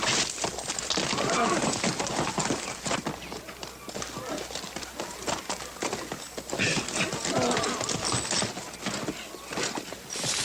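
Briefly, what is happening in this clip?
Horse hooves thudding irregularly on corral dirt as a rider works a bucking horse, with short shouts now and then.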